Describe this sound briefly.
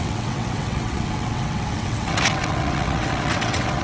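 A steady machine hum with a low drone runs throughout.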